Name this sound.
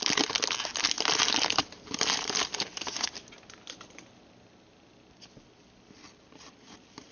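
card pack wrapper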